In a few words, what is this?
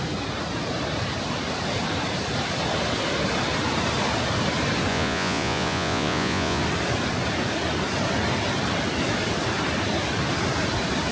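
waterfall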